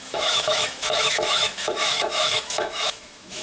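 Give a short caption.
Chef's knife slicing through ripe tomatoes on a wooden cutting board.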